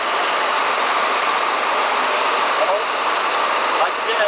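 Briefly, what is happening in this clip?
A steady, even rushing noise.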